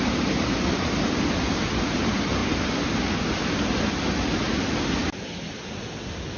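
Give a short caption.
Steady rushing of Brandywine Falls, a 60-foot waterfall pouring over a rock ledge.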